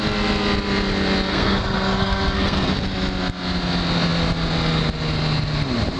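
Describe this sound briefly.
Sport motorcycle engine cruising under steady throttle, heard from the bike itself with wind noise on the microphone. The engine note climbs slightly.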